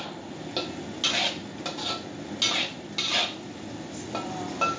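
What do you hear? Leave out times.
Metal spatula scraping and clanking against a wok while stir-frying sea cucumber and mushrooms.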